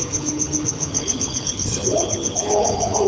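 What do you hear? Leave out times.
Night insects, crickets, trilling steadily in a high, rapid, even pulse.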